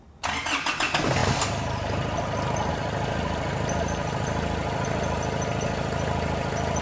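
Four-cylinder common rail diesel engine being started: after about half a second the starter cranks it for roughly a second until it catches, then it settles into a steady idle.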